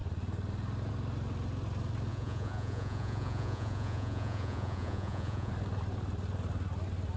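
ATV engine running steadily at low speed with a low pulsing note, easing off near the end as the quad slows.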